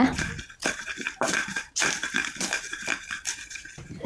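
Pestle crushing peanuts and chilies in a cobek mortar, irregular crunching and scraping strokes as they are pounded coarsely.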